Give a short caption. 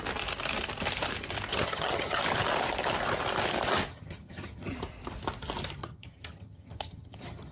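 Packaging of a small yarn advent gift being unwrapped by hand.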